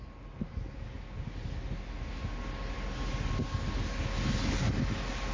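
Box truck approaching on wet pavement, its tyre hiss swelling as it nears, with wind rumbling on the microphone. A faint steady high tone runs underneath.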